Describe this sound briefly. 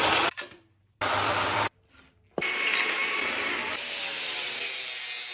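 Power carving of wood in short edited clips.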